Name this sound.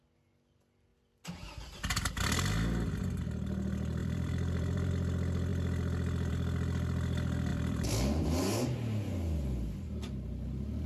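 car engine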